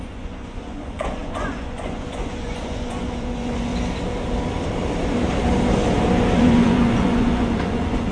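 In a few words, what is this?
freight train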